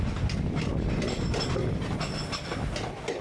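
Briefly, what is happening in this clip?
Multi-carriage electric passenger train running over the junction points below, its wheels clattering in a rapid, uneven stream of clicks over a steady low rumble.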